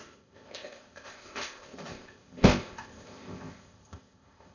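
Knocks and light clatter of a whiteboard easel's board and tubular leg being handled during assembly, with one sharp knock about two and a half seconds in.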